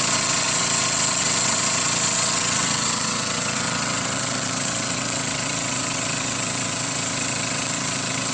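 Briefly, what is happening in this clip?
A small boat's engine running steadily under way, with water rushing along the hull.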